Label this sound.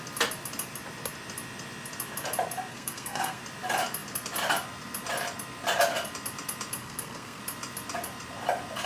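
magnetic wheel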